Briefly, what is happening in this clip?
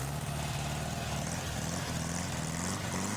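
Volkswagen Beetle's air-cooled flat-four engine pulling away and revving up and down again and again as the car works through a trials section.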